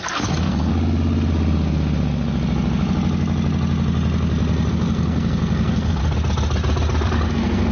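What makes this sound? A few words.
motorcycle engine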